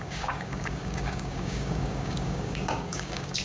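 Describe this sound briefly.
Close-up eating sounds: a hand-rolled morsel of semolina fufu with ogbonor soup in the mouth, with scattered wet mouth clicks and smacks over a steady low hum.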